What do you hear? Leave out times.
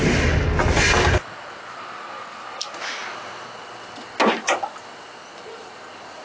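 A frying pan worked over a burner.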